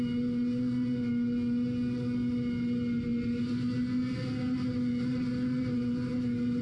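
Snowmobile engine running at a steady high pitch, held wide open as the sled skips across open water.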